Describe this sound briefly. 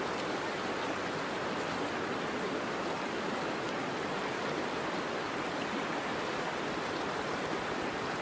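A river rushing over rocks in a steady, unbroken wash of water noise.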